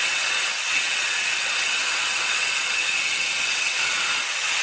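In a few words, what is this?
angle grinder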